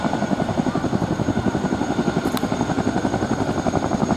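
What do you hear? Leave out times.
Boeing CH-47F Chinook on the ground with its two tandem rotors turning, a rapid even beat of the blades under a steady high turbine whine from its twin turboshaft engines.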